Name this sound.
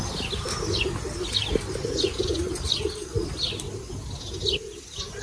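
pigeon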